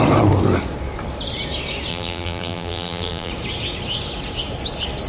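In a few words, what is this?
wolf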